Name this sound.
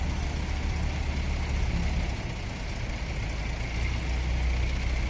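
diesel engine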